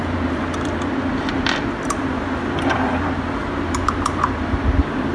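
Scattered light clicks and ticks of small metal parts as a vintage Maico pocket voltmeter's metal case is worked open by hand, with a few quick clicks close together near the end.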